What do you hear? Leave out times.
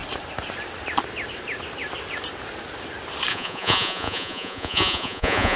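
Footsteps rustling through dry grass.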